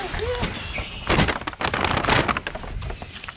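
Gift wrapping paper being torn open and rustled in several quick, noisy rips, loudest around the middle.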